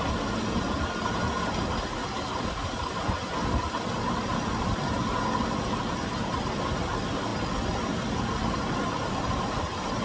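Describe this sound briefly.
Chevy Venture minivan's 3.4-litre V6 idling steadily while it warms up after a thermostat replacement, the cooling system waiting for the thermostat to open.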